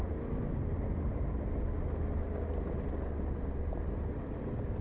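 Yamaha Ténéré 700's parallel-twin engine running steadily under way, breathing through an aftermarket HP Corse high exhaust, with an even low hum.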